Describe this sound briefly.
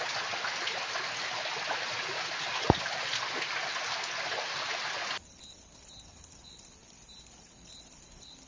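Rain in three stretches.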